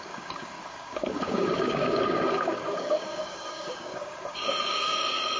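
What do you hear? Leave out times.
A scuba diver breathing through a regulator underwater.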